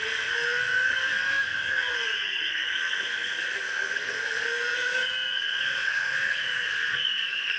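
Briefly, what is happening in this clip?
Electric go-kart at speed, heard from the driver's seat.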